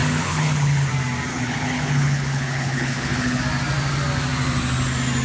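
Supercharged 4.6-litre V8 of a 2003 Mustang Cobra on a chassis dyno, winding down after a pull: a whine falls steadily in pitch over several seconds above a steady low engine note. The sound cuts off abruptly near the end.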